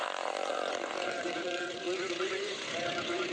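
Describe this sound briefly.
Several racing go-kart engines running at speed.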